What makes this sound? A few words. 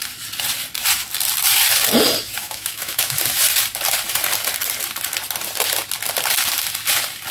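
plastic packaging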